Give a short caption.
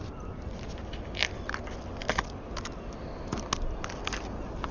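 Irregular crackles and sharp clicks of a packet and backing card being handled as a set of mackerel feathers is unwrapped, over a low steady rumble.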